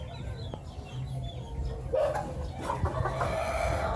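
A bird calling: a sudden loud call about two seconds in, then a longer drawn-out call near the end, with small birds chirping faintly before it.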